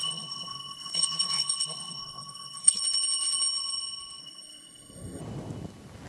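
Altar bells rung three times at the elevation of the chalice, each ring a bright jangle of several bells that fades; the last rings out about four and a half seconds in. They signal the consecration of the wine.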